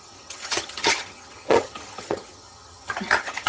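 Small cardboard packets being set into a cardboard box: light rustles and taps, one sharp knock about one and a half seconds in, and a run of quick rustles and taps near the end.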